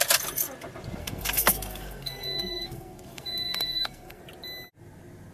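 Keys jangling on the ring as a Toyota's ignition key is turned. The engine then starts, its pitch flaring and falling back to idle, while a dashboard warning chime beeps three times. The sound cuts off abruptly about four and a half seconds in.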